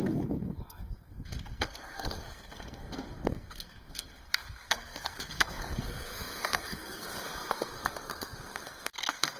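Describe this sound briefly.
Skateboard wheels rolling on concrete, with many sharp clacks as the board's tail pops and the board lands on ledges and the ground.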